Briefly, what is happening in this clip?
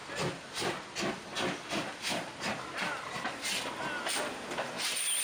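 DB class 50 two-cylinder steam locomotive moving off slowly.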